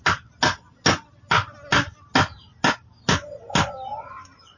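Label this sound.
machete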